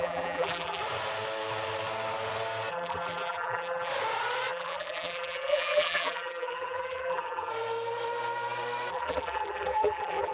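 Formula One car in black-and-gold Lotus Renault livery passing at speed with a high-pitched engine note. The note rises as the car approaches, is loudest about six seconds in, and drops sharply in pitch as it goes by. It then holds a lower note that sinks slowly as the car moves away.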